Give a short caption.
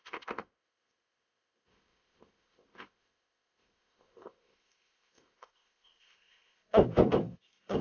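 Steel tape-gun parts clinking as they are handled on a wooden bench.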